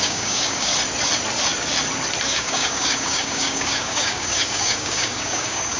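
A hand-held trigger spray bottle spritzing smoking beef short ribs: a quick, even series of short hissing squirts, about three or four a second.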